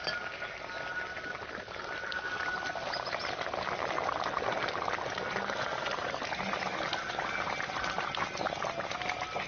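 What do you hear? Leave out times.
Fish curry boiling in a clay pot over a wood fire, a dense bubbling and popping.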